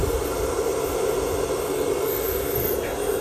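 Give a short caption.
A 4000 W power inverter wired to a car's 12 V battery runs under load, driving a borehole pump, with a steady hum.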